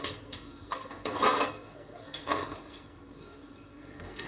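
Wire spider skimmer clinking and clattering against a steel kadhai and plate as fried shakkarpare are lifted out of the oil, a handful of short metal knocks with the loudest about one and a half seconds in, over the faint sizzle of oil frying.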